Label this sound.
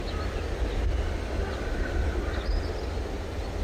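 bird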